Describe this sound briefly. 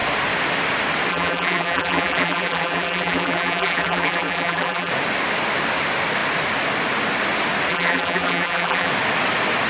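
Heavy rain falling steadily, a constant hiss.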